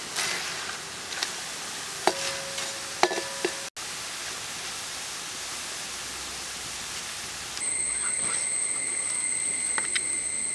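Ribbon pakoda strips sizzling as they deep-fry in hot coconut oil in a metal wok. A few sharp metallic clinks of the slotted spoon against the pan come around two and a half to three and a half seconds in. A steady high whine joins about seven and a half seconds in.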